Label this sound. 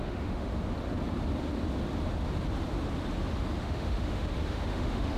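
jet engine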